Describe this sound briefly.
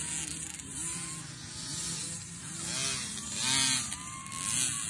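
Several mini motocross bikes racing together, their small engines revving up and down over one another as they ride the track.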